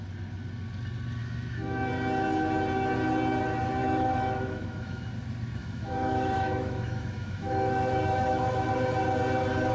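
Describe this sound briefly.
CN freight train's lead diesel locomotive approaching a grade crossing and blowing its multi-tone air horn in the crossing pattern: two long blasts, a short one.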